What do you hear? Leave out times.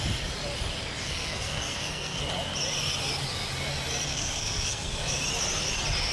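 Small electric motors of 1/10-scale M-chassis RC race cars lapping the track, a high whine that rises and falls in pitch as the cars speed up and slow down through the corners.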